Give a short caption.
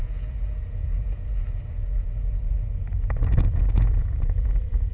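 Low, steady rumble of a car driving slowly through town, picked up by a camera mounted on its bonnet, with wind buffeting the microphone. It has a few louder gusts.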